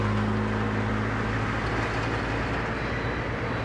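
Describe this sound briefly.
Distant diesel locomotive air horn, several notes sounding together, blown in the grade-crossing pattern: two long blasts, a short one.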